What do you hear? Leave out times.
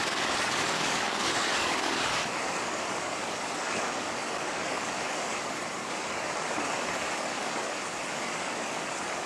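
V-22 Osprey tiltrotors running on deck and lifting off: a loud, dense rotor and engine rush with a steady low throb underneath.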